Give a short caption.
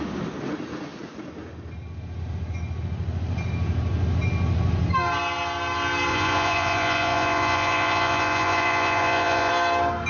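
Freight cars rolling past, their wheels clacking over rail joints with a continuous rumble.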